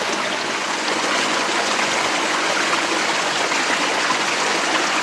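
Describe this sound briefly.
Small rocky woodland brook running: a steady rush and babble of flowing water.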